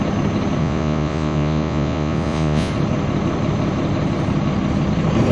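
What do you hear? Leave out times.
Caterpillar C13 diesel engine of a NABI transit bus heard on board, running steadily.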